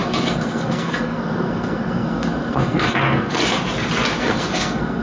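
A small cardboard box being opened and the plastic plug adapters inside it handled: light scrapes and clicks, with one louder knock a little after three seconds in.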